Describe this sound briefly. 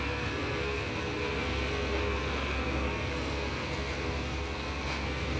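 Engine and machinery of a water weed harvester running steadily.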